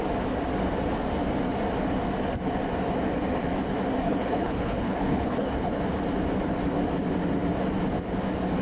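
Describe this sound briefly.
Tokyo Metro 8000 series subway train running at speed through a tunnel, heard from inside the car: a loud, steady rumble of wheels and running gear.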